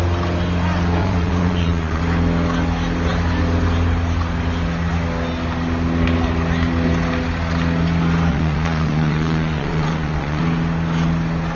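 An engine running steadily at one even pitch, a low hum.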